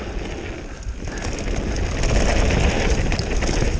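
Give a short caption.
Mountain bike running fast down a dirt singletrack: steady tyre and wind rumble on the camera microphone.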